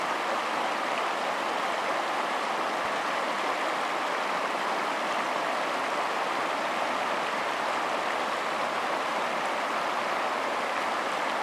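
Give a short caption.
River water rushing and splashing over rocks in shallow rapids.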